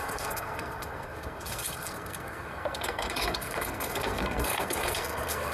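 Steady low road rumble inside a moving car, with a burst of light metallic clicking and jingling about two and a half to four and a half seconds in.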